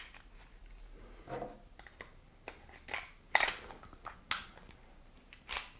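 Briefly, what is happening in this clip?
Sharp metallic clicks and snaps from a Ruger Mark IV 22/45 Lite .22 pistol being reassembled by hand: the upper receiver is closed and latched onto the grip frame and the action is worked. There are about ten separate clicks spread out.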